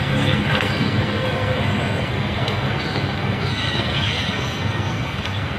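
Outdoor background noise: a steady low hum, with a few faint short high-pitched chirps in the second half.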